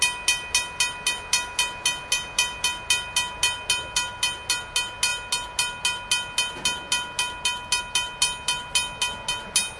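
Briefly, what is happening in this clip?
RACO mechanical railroad-crossing bell ringing steadily, rapid evenly spaced strokes with a clear metallic ring, while the crossing is blocked by a stopped freight train.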